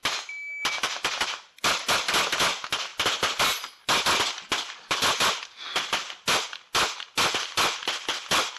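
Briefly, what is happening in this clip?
Semi-automatic pistol fired in fast strings of shots, mostly quick pairs, with short pauses between strings as the shooter moves between shooting positions on an IPSC stage.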